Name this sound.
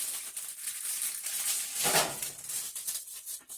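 plastic packaging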